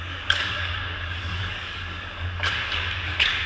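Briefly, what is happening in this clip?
Ice hockey play heard from a goalie's helmet camera: scattered sharp clicks and knocks of sticks, puck and skates on the ice.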